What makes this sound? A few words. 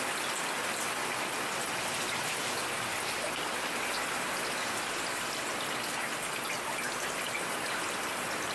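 rain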